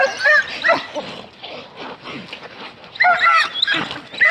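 Several dogs fighting: sharp yelps and barks in loud bursts in the first second, quieter scuffling in between, then another burst of yelping about three seconds in and a short one near the end.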